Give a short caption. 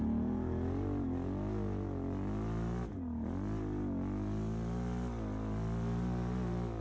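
2017 Can-Am Outlander XMR 1000 ATV's V-twin engine with a Big Gun aftermarket exhaust, heard close up from the quad itself, revving up and down over and over as it is ridden.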